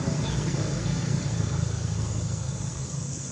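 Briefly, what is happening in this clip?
A distant engine's steady low rumble, slowly fading away.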